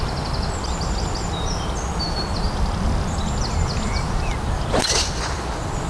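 Birds chirping in the background, then about four and a half seconds in, a single sharp crack as a golf club strikes a teed-up ball on a tee shot.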